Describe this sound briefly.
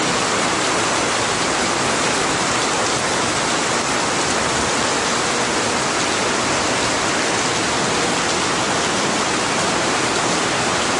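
Heavy rain pouring steadily, a dense, even hiss with no let-up.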